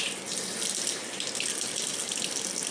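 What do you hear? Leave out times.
Kitchen faucet running steadily, its stream splashing over a kitten's wet face and fur and into the sink basin as the shampoo is rinsed off.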